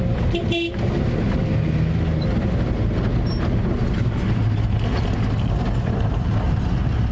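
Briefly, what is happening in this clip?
Truck engine running as the truck drives, heard from inside the cab as a steady low rumble.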